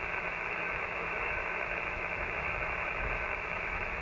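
Icom IC-7300 HF transceiver's speaker giving out steady 20-meter band static on single sideband, a hiss cut off sharply above about 3 kHz by the receive filter, with a low rumble underneath. No station in it can be copied: the band is shifting.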